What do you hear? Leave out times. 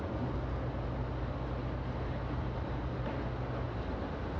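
Road noise inside a moving car on a snowy highway: a steady rush of tyres and wind over a low engine hum that shifts in pitch a few times.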